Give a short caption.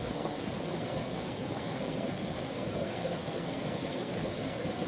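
Steady rushing of a fast stream flowing over rocks.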